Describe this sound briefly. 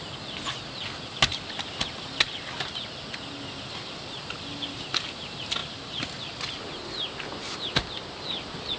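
Scattered sharp knocks of heavy stones being set down and shifted against one another at the base of a bamboo fence. Behind them, short high bird chirps repeat constantly.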